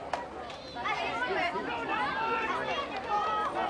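Several people talking at once, the words indistinct.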